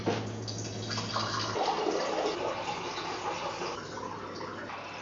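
Water running and pouring into a glass. A low steady hum stops about two seconds in, and there is a knock at the start and another at the end.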